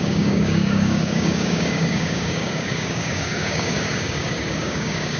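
Steady low hum of a motor vehicle engine running at an even pitch, a little louder in the first two seconds.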